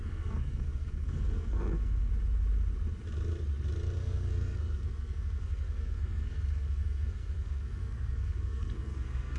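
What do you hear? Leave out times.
Stels Guepard 850 ATV engine running steadily under way, a low rumble.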